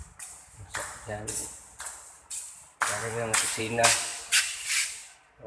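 A man's voice talking close to the microphone, in short phrases with pauses.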